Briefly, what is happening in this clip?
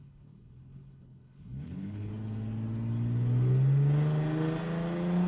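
A car engine revving.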